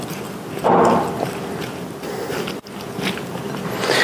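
A spoon stirring an oil-dressed tomato-and-onion salad in a glass bowl: one louder swish about a second in, then faint small clicks and scrapes.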